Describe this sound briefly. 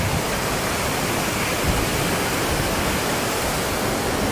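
Steady, even rushing of sea surf and wind.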